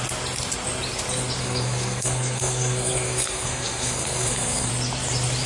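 Light clicks and taps of small camp cooking gear being handled, the sharpest a little over one and a half seconds in, over a faint steady low hum.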